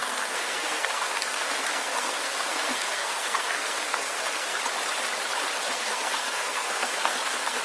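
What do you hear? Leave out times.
Small, shallow stream flowing over rocks and stones: a steady, even rush of water that does not change.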